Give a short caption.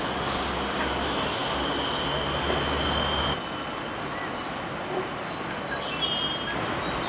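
Tropical forest ambience: a steady high-pitched drone and a few short bird-like chirps over a constant wash of background noise.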